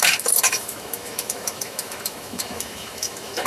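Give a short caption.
Bathroom sink sounds around teeth brushing: a tap runs briefly.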